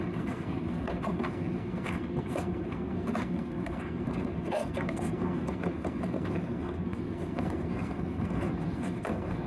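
Cardboard display box being folded by hand, flaps bent down and tabs pushed into slots: scattered sharp cardboard clicks and knocks every second or two over a steady background hum.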